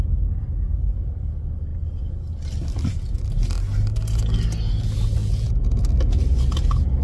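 Steady low rumble of a car driving, heard inside the cabin: engine and tyre noise from the road.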